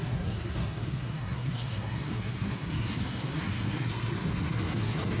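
Steady low outdoor rumble with a few faint, short descending high chirps and two brief high trills.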